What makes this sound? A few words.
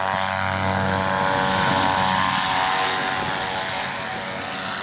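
paramotor engine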